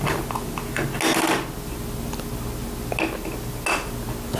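Hands handling a camera, its hard plastic case and lens caps on a tabletop: a handful of light clicks and knocks, the loudest a short rattle about a second in.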